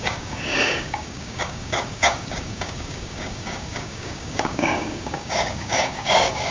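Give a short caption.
Narrow chisel scraping along a pre-cut dado groove in thin plywood, a quiet, irregular run of small scratches and ticks. It is picking torn wood fuzz out of the groove so the panel will fit.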